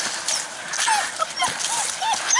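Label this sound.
puppy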